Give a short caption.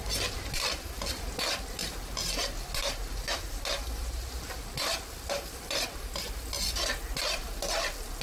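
Metal spatula repeatedly scraping and knocking against a wok as chopped pork and green chilies fry with a steady sizzle.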